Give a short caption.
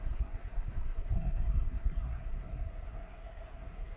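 Shipboard ambience on a passenger ferry's open deck while under way through sea ice: a heavy, gusty low rumble of wind on the microphone and the moving ship, with a steady mid-pitched hum held throughout.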